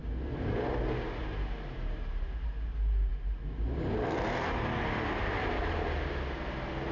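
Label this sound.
car exhaust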